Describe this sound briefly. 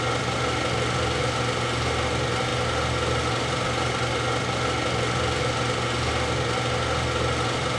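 A machine running at a constant speed: a steady, unchanging hum with fixed tones and no revving.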